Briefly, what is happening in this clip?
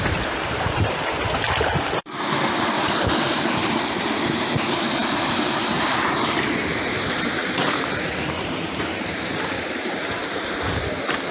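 Shallow mountain creek running over stones and gravel, a steady rush of water, with a few sharp clicks on top.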